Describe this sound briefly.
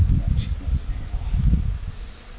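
Honeybees buzzing around an open hive, with individual bees flying close past in wavering whines several times. Bursts of low rumble come and go.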